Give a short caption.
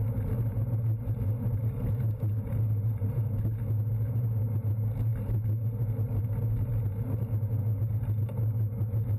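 Steady, loud rumble of riding noise picked up by a handlebar-mounted GoPro Hero 2 on a bicycle moving through city traffic.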